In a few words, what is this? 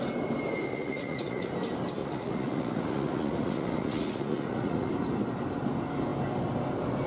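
passenger train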